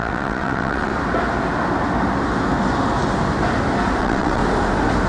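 Road traffic moving off over a level crossing once the barriers have lifted: cars and a van driving past on a wet road, engines and tyre hiss, growing louder as the van draws close near the end.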